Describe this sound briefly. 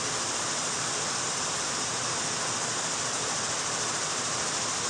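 Weaving shed of running air-jet looms (Tsudakoma ZAX series): a loud, steady machine din with a strong hiss, unbroken throughout.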